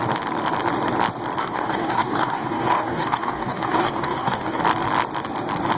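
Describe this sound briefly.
Bicycle rolling on asphalt, picked up by a phone clamped to the handlebars: steady tyre and road noise with frequent small knocks and rattles, such as an external battery dangling from the handlebars bumping.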